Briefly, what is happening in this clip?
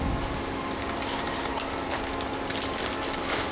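Paper and plastic lining crinkling and rustling under a cat as it shifts and rolls over in a cardboard box.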